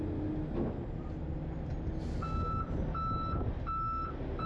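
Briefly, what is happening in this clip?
Heavy-duty tow truck's diesel engine running as the truck is manoeuvred.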